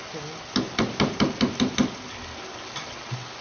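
A metal spoon tapped rapidly against the rim of a cooking pan, about seven sharp knocks in just over a second, shaking off clinging yogurt marinade.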